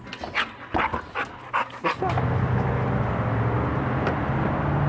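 A dog giving several short, sharp barks and yips. About two seconds in, a cut brings in the steady low hum of a car engine running.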